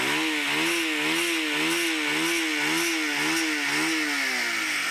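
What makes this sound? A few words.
motorcycle engine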